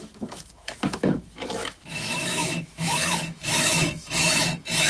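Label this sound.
hacksaw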